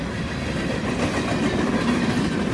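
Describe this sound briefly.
Freight train of covered hopper cars rolling past at close range: a steady rumble of steel wheels on rail, with scattered sharp clicks as the wheels pass over the track.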